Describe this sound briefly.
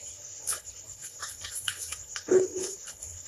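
Kitchen knife scraping the scales off a climbing perch on a wooden board: a run of quick, faint scratchy clicks.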